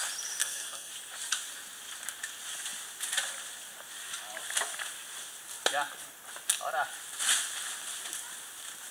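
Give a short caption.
Dry bamboo stems and leaves crackling and snapping as a cut bamboo culm hung up in the grove is pushed and pulled with a pole.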